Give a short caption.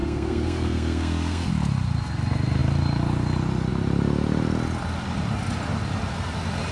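Diesel engine of a UD Trucks Quester tanker truck running as the truck comes closer over a rough dirt road.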